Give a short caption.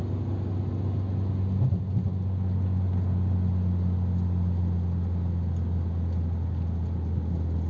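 Car engine and road noise heard from inside the cabin while driving on a highway: a steady low drone.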